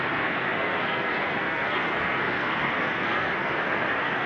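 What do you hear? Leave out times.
Steady, even roar of the Rhine Falls' rushing water, with small birds chirping now and then over it.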